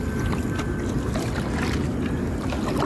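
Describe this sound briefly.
Small fishing boat on the water at night: a steady low rumble and hiss, with scattered light clicks and knocks.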